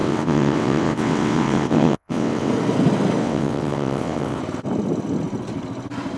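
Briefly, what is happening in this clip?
Four-wheeler (ATV) engine running steadily, heard from the rider's seat.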